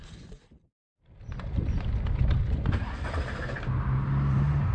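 Steady motor-vehicle rumble that starts after a second of silence, with a low steady hum for about a second near the end.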